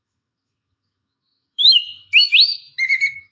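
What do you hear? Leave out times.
Chestnut-capped thrush (anis kembang) singing.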